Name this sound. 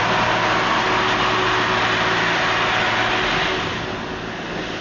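track machine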